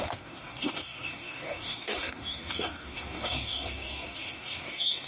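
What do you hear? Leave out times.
Small birds chirping over quiet outdoor background noise, with a few irregular crunching steps on gravel.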